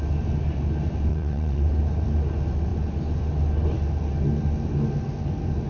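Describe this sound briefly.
Passenger train running at speed, heard from inside the carriage: a steady low rumble of wheels on rail, with a few sharp clicks.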